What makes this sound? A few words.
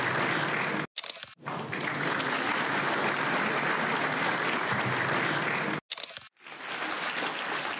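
applause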